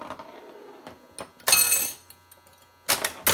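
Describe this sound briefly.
Electromechanical 1977 Williams Argosy pinball machine in play.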